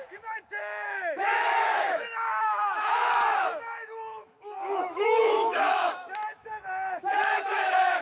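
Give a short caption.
A group of men chanting together in a victory celebration.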